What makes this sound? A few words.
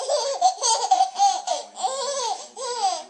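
laughter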